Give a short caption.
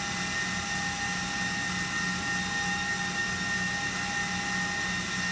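Electric mixer running at one steady speed with a constant high whine over a low hum, beating the sponge-cake batter.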